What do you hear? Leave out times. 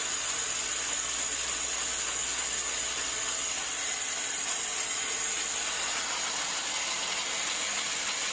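Bandsaw running with a wide resaw blade.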